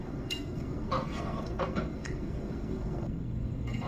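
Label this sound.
clinks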